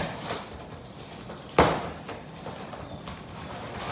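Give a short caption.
Brown packing paper being torn and pulled off a wrapped car seat.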